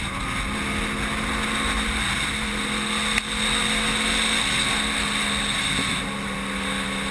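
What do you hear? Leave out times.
Sportbike engine running at speed on track with rushing wind noise, its pitch stepping and shifting as the throttle changes.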